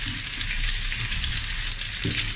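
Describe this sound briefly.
An egg frying in hot oil on a cast-iron tawa griddle.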